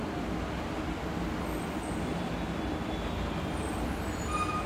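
Road traffic: a bus and cars passing on the road, a steady rumble.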